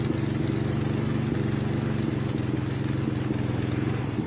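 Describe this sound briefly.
Motorboat engine running steadily at an even speed.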